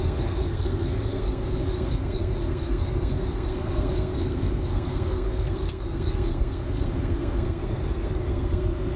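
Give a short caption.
An insect-like trill.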